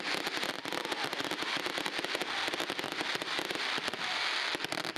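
Aerial fireworks bursting in a rapid, continuous barrage: many bangs and crackles overlapping, several a second, without a break.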